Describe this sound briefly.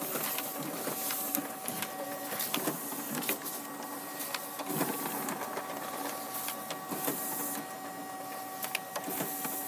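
Kodak 9125c high-volume document scanner feeding and scanning a stack of paper in colour duplex at 300 dpi.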